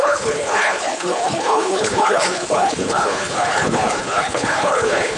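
Indistinct voices of people talking, with a single sharp click about four seconds in.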